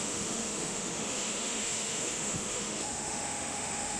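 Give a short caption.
Steady, loud machinery noise in a machine shop: an even whirring hum with a strong high hiss.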